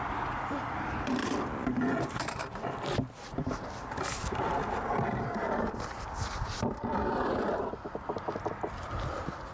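A bluestone slab being dragged and shifted, with irregular scraping and rubbing broken by sharp knocks.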